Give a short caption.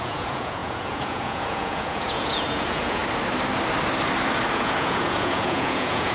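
Steady road traffic noise.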